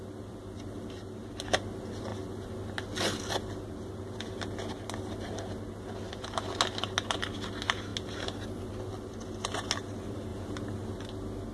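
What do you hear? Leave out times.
Hands unpacking a screen protector kit: crinkling packaging, dust-removal stickers peeled off their backing, and small clicks and taps as pieces are handled and set on the table. These come as scattered short sounds over a faint steady hum.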